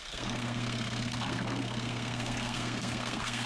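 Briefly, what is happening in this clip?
Panda compact portable washing machine's wash tub agitating sheets, with a steady motor hum and swirling, sloshing water.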